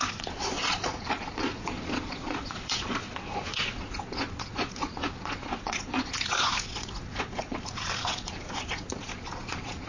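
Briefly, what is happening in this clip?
Extra-crispy fried chicken being bitten into and chewed, the crisp breading crunching in irregular sharp crackles.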